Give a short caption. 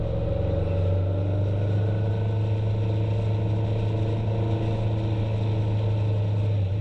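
A vehicle engine running steadily while driving, its pitch drifting slowly up and down with changes in speed, over a constant low hum and road noise.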